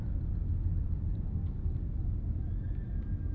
淡水區新生里, New Taipei City - Sitting on the river bank
Sitting on the river bank, Ambient sound, Footsteps